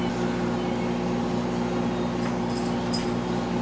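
Steady low hum of room tone, several fixed pitches held without change, with a few faint soft ticks about two and a half to three seconds in.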